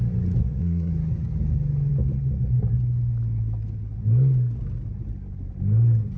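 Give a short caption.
A 2001 Mercedes E320's 3.2-litre V6 pulling under acceleration, heard from inside the cabin.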